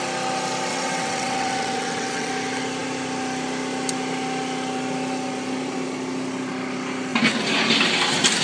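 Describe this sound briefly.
Propel Del Ray 49.5cc scooter engine idling steadily.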